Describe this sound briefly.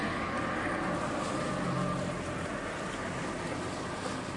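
Engine of a runaway speedboat running at speed with nobody aboard. Its whine drops slightly in pitch and grows steadily fainter as the boat moves away, over the wash of its hull on the water.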